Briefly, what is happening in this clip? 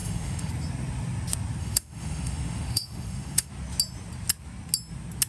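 Zippo lighter lid flicked open and snapped shut over and over.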